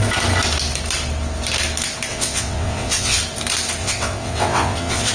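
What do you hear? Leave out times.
Utensil clicking and scraping irregularly against a stainless steel pot as gelatin powder is stirred into hot soda.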